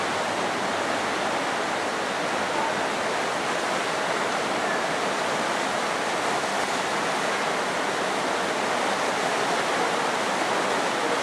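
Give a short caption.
Whitewater rapids of a canoe slalom course rushing loudly and steadily.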